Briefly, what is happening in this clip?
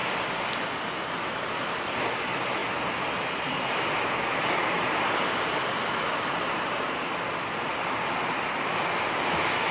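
Very heavy rain pouring down.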